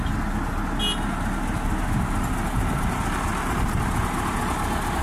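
Prime mover's diesel engine idling with a steady low rumble, and a short high beep about a second in.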